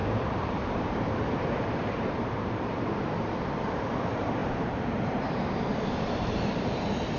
Goss - Grove, Boulder, CO, USA - 3rd Floor Roadside Balcony